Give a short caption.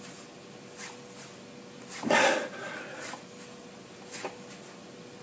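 A man breathing hard through a heavy set of single-arm 40 kg kettlebell rows.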